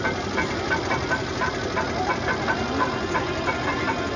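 Engine, most likely a generator powering the float's lights, running steadily, with a regular beat of about three strikes a second over it and faint crowd voices.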